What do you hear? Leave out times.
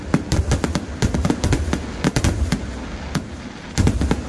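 Kerala temple-festival fireworks (vedikettu) going off.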